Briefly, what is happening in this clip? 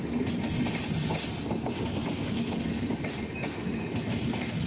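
Passenger coaches of an Indian express train rolling past close by as it departs, a steady loud rumble of wheels running over the rails with clickety-clack from the track.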